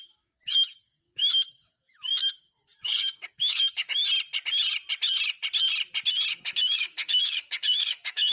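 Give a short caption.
Grey francolins (teetar) calling.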